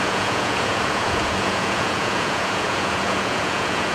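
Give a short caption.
Steady hiss with a faint low hum on the McDonnell Douglas MD-11's flight deck while the freighter taxis with its engines at idle.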